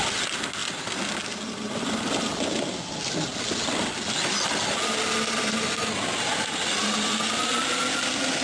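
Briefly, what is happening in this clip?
A 24-volt children's ride-on Jeep's electric drive motors and gearbox whine as it drives on asphalt, the pitch slowly rising and falling with its speed over a steady hiss.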